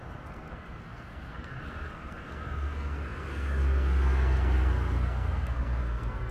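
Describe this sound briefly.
Road traffic passing, a steady rumble of car engines and tyres.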